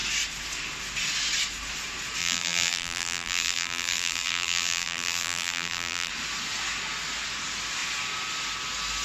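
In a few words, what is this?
car wash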